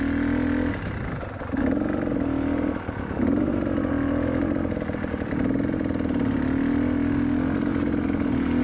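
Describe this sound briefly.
Trail motorcycle engine idling steadily.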